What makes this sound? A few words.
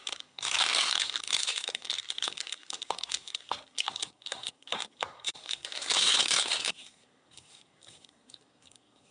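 whisk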